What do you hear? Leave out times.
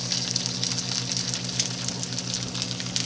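Eggs frying in hot bacon grease in a pan.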